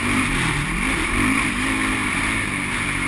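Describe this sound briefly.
Sport quad's engine revving up and down as it is ridden around a dirt motocross track, recorded onboard, with the pitch climbing and dropping through each corner. Several sharp knocks.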